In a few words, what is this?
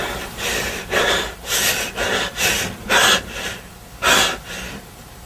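breathing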